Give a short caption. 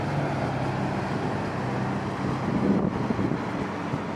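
Heavy diesel earthmoving machinery running.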